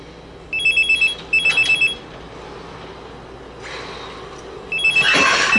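Telephone ringing: two short, fast-warbling trills close together, then the ring starting again about four seconds later.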